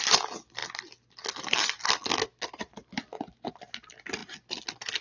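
A black plastic card pouch being torn open and crumpled by hand: an irregular run of crinkles and rips with short pauses.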